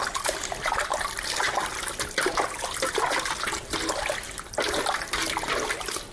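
Water sloshing and splashing in a metal basin as a whole raw chicken is rubbed and turned over by hand, in irregular splashes.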